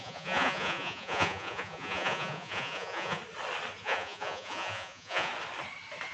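Children's roller skate wheels rolling and scraping over rough concrete: a continuous gritty rumble broken by irregular clatters and knocks as the skates strike and push off.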